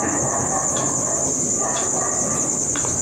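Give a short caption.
A cricket trilling steadily in a high, fast-pulsing tone, with faint scratches of a pen writing on paper.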